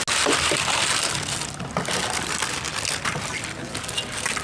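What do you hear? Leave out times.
Plastic-gloved hands tossing raw chicken legs in flour: the gloves crinkle and the meat squishes, with scattered light knocks.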